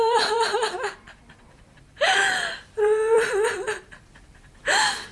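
A woman laughing and whimpering through tears, in four short bursts: two high-pitched wavering cries and two short breathy gasps that fall in pitch.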